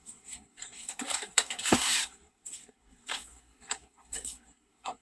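Handling noise at a workbench: scattered light clicks and knocks, with a rustling stretch and the loudest knock about two seconds in, over a faint steady high whine.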